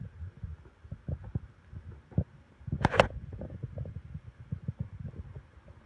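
Soft, irregular low thumps and rustles of a hand stroking a kitten on a blanket right against the phone's microphone, with one louder scrape about three seconds in.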